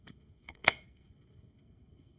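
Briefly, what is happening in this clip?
Tarot cards being handled: a handful of light, scattered clicks and taps.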